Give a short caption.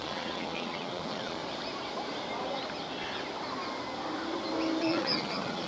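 Birds chirping over steady outdoor background noise, with many short calls scattered throughout.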